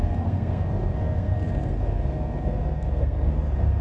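Steady low rumble of a road vehicle driving along a paved lane, with a faint steady high tone over it.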